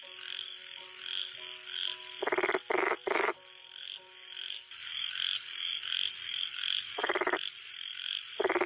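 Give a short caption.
Frogs croaking.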